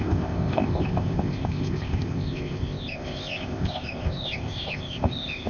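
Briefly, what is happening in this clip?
Domestic fowl calling: a steady stream of short, high, falling peeps with lower clucking calls beneath.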